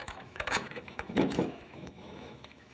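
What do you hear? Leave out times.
Steel snap ring being pried out of its groove in a 68RFE transmission's clutch drum with a pick: a run of light metallic clicks and scrapes.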